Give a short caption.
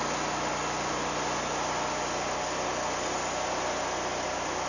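Wood-Mizer portable bandsaw mill's engine idling.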